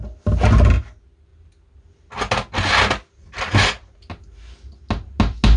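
Angry rummaging: irregular bursts of clattering and knocking as things are pushed about, ending in three short, sharp knocks in quick succession.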